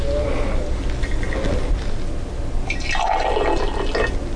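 Brewed coffee poured from a glass server into a small glass: a short, quiet trickle of liquid starting about three seconds in.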